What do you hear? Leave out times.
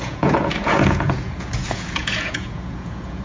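Cardboard box of jumbo wooden craft sticks being worked open: scratching and tearing at the sealing tape with handling rustles.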